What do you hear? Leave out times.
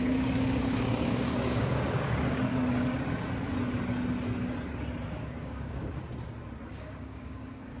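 Mack LR rear-loader garbage truck at work.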